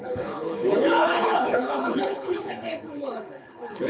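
Spectators' voices in the stands: men chattering over one another, with a brief lull near the end.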